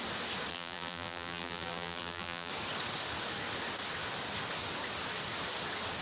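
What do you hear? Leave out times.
Steady rain falling on garden foliage and stone paths, an even hiss with a couple of louder drops.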